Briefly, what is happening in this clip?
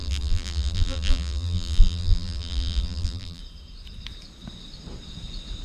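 A chorus of night insects chirring steadily in several high tones, one of them in short repeated pulses.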